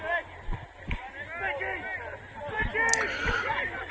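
Football players' voices calling and shouting across the pitch during play, several overlapping short calls, with a few soft thuds.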